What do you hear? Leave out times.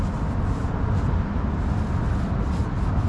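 A steady low rumble throughout, with faint brushing strokes of a tire-dressing applicator on a truck tire's rubber sidewall.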